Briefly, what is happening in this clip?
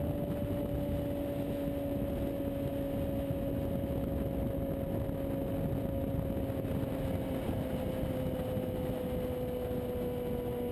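Motorcycle engine running steadily at cruising speed.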